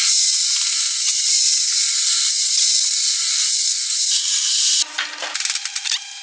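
Table saw blade cutting through a wooden post, a loud steady hiss of the cut for about five seconds that stops sharply. After it, quieter clicks and a faint hum.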